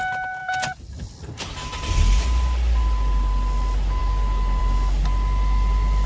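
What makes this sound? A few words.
car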